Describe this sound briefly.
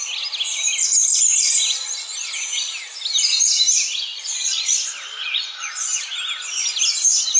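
A dense chorus of small birds chirping and twittering together, many quick high calls overlapping.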